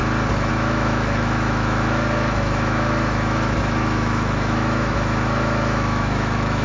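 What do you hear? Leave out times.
Huskee 35-ton log splitter's small gas engine running steadily while short ash blocks are split, with a few faint knocks and cracks of wood scattered through it.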